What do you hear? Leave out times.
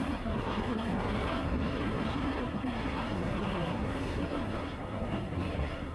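Departing freight train's container wagons rolling away over rail joints: a steady wheel rumble with a few faint joint knocks, slowly fading as the train recedes.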